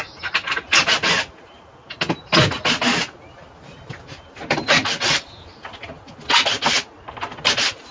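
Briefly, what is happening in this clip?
Wooden boards being pried and pulled off a stall wall by hand. Repeated knocks, creaks and scrapes of wood come at irregular intervals, some sharp and loud.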